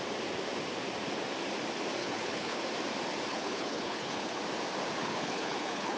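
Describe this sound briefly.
Broad river rapids rushing steadily over a rocky bed: an even, unbroken whitewater noise.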